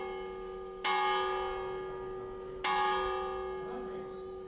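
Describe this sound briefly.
Church tower bell tolling.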